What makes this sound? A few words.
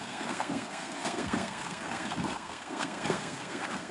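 horse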